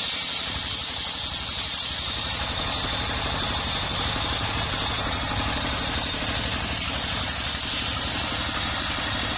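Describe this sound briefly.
Homemade circular sawmill: a stationary single-cylinder diesel engine running steadily, belt-driving a large circular saw blade as it rips a mahogany log lengthwise. The cut adds a high hiss over the engine.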